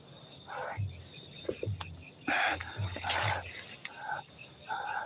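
Crickets chirping steadily, a high pulsed trill repeating several times a second, with a few fainter, softer noises in between.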